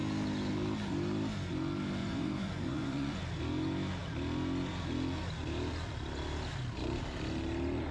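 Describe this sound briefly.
Quad bike engine running with repeated throttle changes.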